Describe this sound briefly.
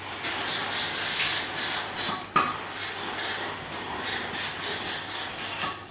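Steam-generator iron hissing steadily as it releases steam while it is slid along a sleeve.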